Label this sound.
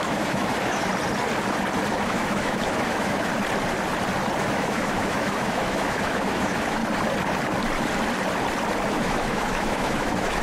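paintbrush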